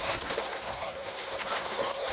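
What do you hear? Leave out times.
Mountain bike riding down a rough trail: a steady rush of tyres over dirt and stones with constant rattling.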